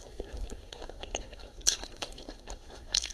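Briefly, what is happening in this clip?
A person chewing and biting close to the microphone, eating rice and adobo chicken wings by hand, with many irregular mouth clicks and smacks.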